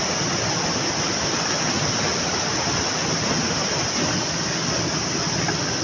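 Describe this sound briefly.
Steady rush of a stream's flowing water, an even noise that holds level throughout.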